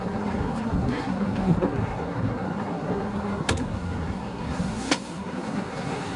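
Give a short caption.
Small motorboat engine running steadily, with wind and water noise.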